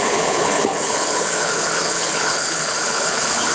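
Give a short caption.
Crane toilet tank refilling after a flush: a steady hiss of water running through the fill valve.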